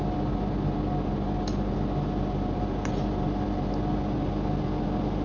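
A metal fork tapping and scraping on a ceramic plate while cutting ripe mango, giving a few sharp clicks, the loudest about halfway through, with eating sounds as a mango slice goes into the mouth. A steady hum runs underneath.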